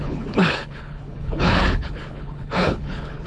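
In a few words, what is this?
breathing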